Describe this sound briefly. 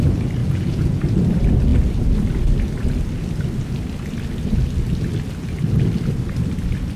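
Thunderstorm with rain.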